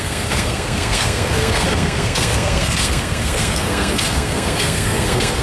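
Train rolling past: a steady rumble with its wheels clacking on the rails, a clack about every half second to second.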